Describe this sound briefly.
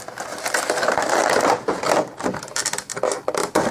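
Cardboard box and clear plastic blister tray of a Pokémon trading card box being opened and handled: rapid clicks, crackling and rustling of cardboard and plastic packaging.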